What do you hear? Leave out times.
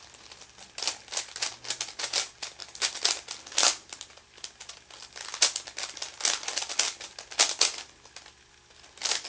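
Meffert's 4x4 puzzle cube being turned by hand: its plastic layers click and clack in quick irregular runs of turns, with short pauses between runs.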